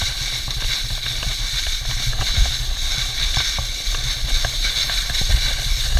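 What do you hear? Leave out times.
Skis sliding and scraping over snow in a steady hiss, with wind rumbling across the microphone of a camera moving down the slope with the skier.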